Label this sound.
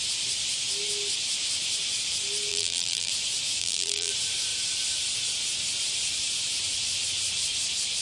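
dove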